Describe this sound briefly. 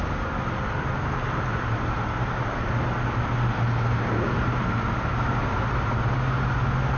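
Road traffic crossing the bridge overhead.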